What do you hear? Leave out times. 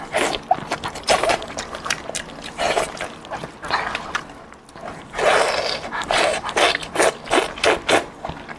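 Close-miked eating sounds: meat from a braised lamb head being torn and chewed, with wet mouth clicks and lip smacking in irregular bursts.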